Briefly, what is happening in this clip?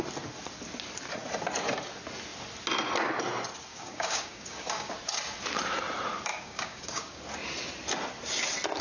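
Pry bar blade and fingers working a car's headlight switch loose from the dash cluster panel: irregular scraping, rubbing and small metal-on-plastic clicks as the switch is spun out.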